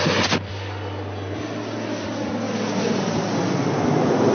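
A KLM Cityhopper Embraer regional jet on final approach passes low overhead, its engine noise growing steadily louder toward the end. There is a short sharp click about half a second in.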